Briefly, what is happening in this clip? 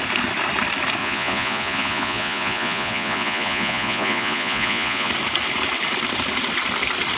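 Steady rushing of running water, even throughout.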